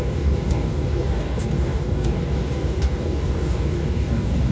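Steady low rumble of a jet airliner's cabin before takeoff, with a faint steady whine over it.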